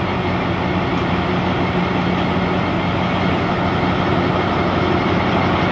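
Diesel engine of an SRT Alsthom AD24C diesel-electric locomotive running at low power as it creeps forward, a steady low hum that grows slightly louder as it draws near.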